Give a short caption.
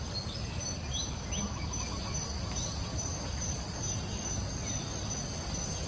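Steady high-pitched chorus of insects chirring, with a low rumble beneath and a few brief chirps.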